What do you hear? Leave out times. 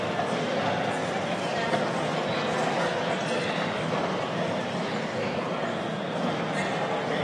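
Hubbub of many people talking at once in a large hall, a steady murmur with no single voice standing out.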